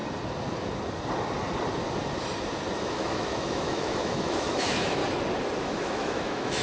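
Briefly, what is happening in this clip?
R62A subway train pulling into the station, a steady loud rumble of steel wheels on rail. Short high squeals break in several times as it slows, a thin tone ringing in two of them.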